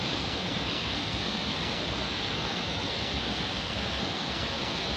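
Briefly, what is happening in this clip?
Small mountain stream rushing over rocky cascades.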